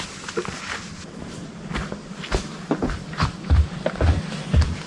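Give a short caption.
Footsteps of a hiker coming down a steep, rocky forest trail.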